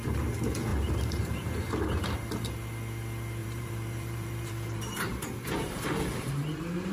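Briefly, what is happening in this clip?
Mack LR rear-load garbage truck with a Leach Alpha III body: the diesel idles with a steady hum while carts and metal knock and bang at the hopper.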